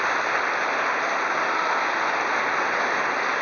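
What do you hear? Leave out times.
Audience applauding steadily, a dense, even clapping that holds at one level.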